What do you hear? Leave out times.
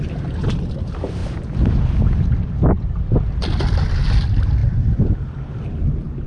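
Wind on the microphone throughout.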